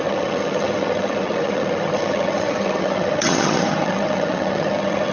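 A single sharp slap of a body taking a breakfall on tatami mats as an aikido partner is thrown, about three seconds in, over a steady hum.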